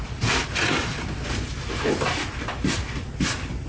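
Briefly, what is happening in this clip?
A person moving about a small room.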